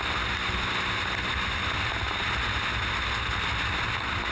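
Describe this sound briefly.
Off-road motorcycle engine running at road speed on gravel, under a steady rush of wind and tyre noise on the microphone.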